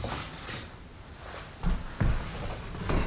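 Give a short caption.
Wooden-framed canvases on stretchers being shifted in a stack.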